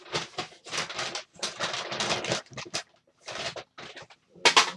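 Rummaging through a plastic tub of cables and game controllers: irregular rustling and clattering of plastic and cords, with a louder clack near the end.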